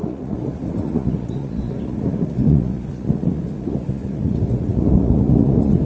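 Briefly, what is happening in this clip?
Thunder from a nearby strike.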